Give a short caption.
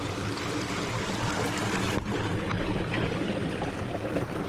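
Shallow rocky creek running steadily over and between boulders.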